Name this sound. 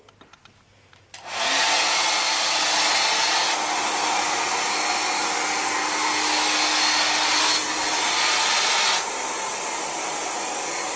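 hair dryer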